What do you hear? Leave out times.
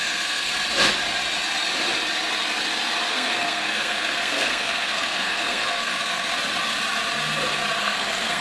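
Steady hiss of escaping steam from the LNER A4 Pacific steam locomotive 60009 Union of South Africa.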